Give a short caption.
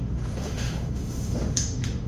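A steady low hum.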